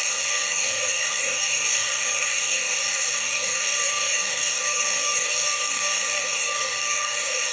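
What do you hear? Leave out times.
Magic Bullet blender motor running steadily at a constant speed, blending soaked almonds and water into almond milk.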